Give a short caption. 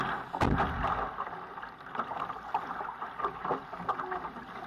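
Water rushing and splashing along the hull of an outrigger canoe running downwind through choppy water, in irregular surges.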